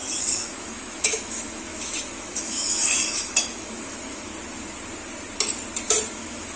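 A steel spoon clinking against a steel cup and a steel kadhai while oil is spooned into the pan: a few separate sharp metal clicks, spread out.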